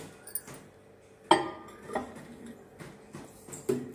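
A glass bowl knocking and clinking as it is set down on the glass turntable inside a microwave oven: one sharp knock about one and a half seconds in, then a few lighter clicks, over a faint steady hum.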